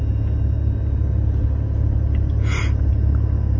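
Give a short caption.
Steady low rumble of a vehicle running, heard from inside.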